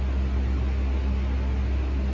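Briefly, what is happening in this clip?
Steady low electric hum of a running machine, unchanging throughout.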